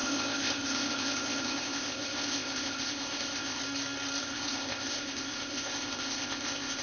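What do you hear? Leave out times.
Robot welding torch's arc running in a steady hiss with a constant buzzing tone.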